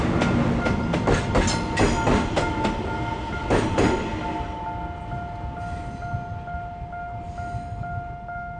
Near the railroad tracks, Trains traveling through, Traffic Sound, Railway level crossing
Zoom H6 MS+ Rode NT4
Yilan County, Taiwan, 26 July 2014, 18:54